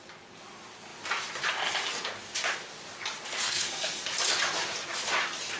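Paper rustling as sheets are handled and turned, in irregular bursts starting about a second in.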